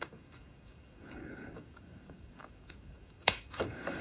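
Small scissors snipping through the excess clear PVC sheeting around a sewn star shape: a few faint cuts and one sharp snip about three and a half seconds in.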